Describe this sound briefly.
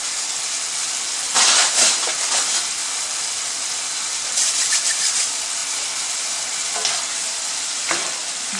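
Stir-fry of chicken and vegetables sizzling in sauce in a cast-iron skillet, a steady hiss.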